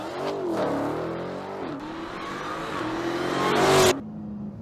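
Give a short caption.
Dodge Challenger SRT Demon's supercharged V8 revving hard.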